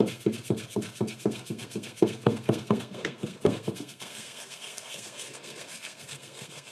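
A small brush scrubbing a Briggs & Stratton lawn mower engine part soaked in cleaner/degreaser: a quick back-and-forth rasp of about four strokes a second, each with a brief squeaky ring. About three and a half seconds in it drops to a quieter, steady scrubbing hiss.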